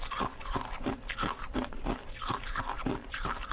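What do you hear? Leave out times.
Chunks of freezer frost ice being bitten and chewed: many sharp, irregular crunches in quick succession, with short pauses between bites.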